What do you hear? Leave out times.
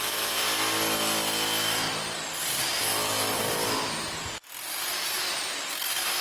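Electric rotary hammer chiselling old plaster off a brick wall.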